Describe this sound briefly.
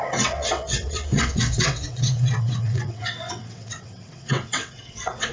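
Light clicking and tapping of plastic and metal laptop parts and screws being handled during disassembly.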